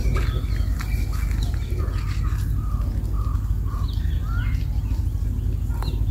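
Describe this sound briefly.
Several small birds chirping and calling on and off in short whistled notes, over a steady low rumble.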